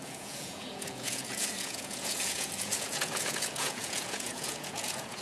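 Hino Blue Ribbon II city bus's diesel engine idling, heard from inside the cabin. From about a second in, a dense crackling, rustling noise joins it.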